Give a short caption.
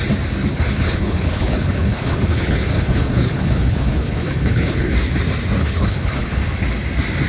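Freight cars (tank cars, covered hoppers and boxcars) rolling past close by.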